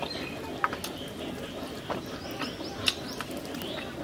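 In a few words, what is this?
bird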